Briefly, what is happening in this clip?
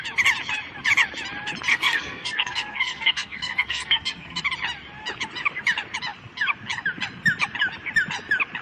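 Eurasian coots calling, a dense run of short, sharp, overlapping honking calls.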